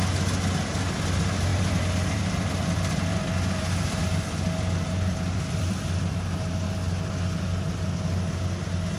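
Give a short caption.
Kubota combine harvester's diesel engine running steadily as it reaps ripe rice: a deep, even drone that grows slightly fainter as the machine moves away.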